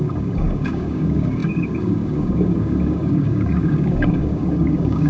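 Steady low underwater rumble with a few faint, scattered clicks.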